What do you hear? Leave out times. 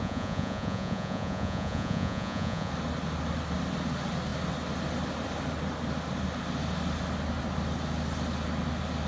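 Heavy mining machinery running steadily: the deep, even drone of the large diesel engines of a Terex RH170 front shovel excavator and the haul truck it is loading, with no distinct knocks or bangs.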